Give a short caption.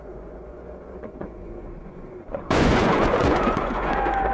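Car collision: a low steady road and engine hum.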